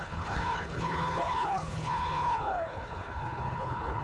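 Race school buses running on a dirt oval: a steady low engine rumble, with a run of long high-pitched tones over it that hold and then fall away.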